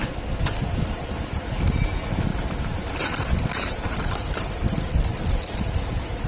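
Stone-studded bangles clinking and jangling against each other and the plastic storage box as a hand sorts and lifts them: a few sharp clicks near the start, a louder flurry of clinks about halfway through.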